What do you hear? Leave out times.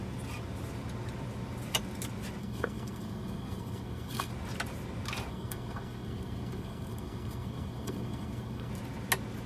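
Plastic wiring-harness connectors being unplugged from a GM radio module behind the dash screen, heard as sharp clicks and small rattles.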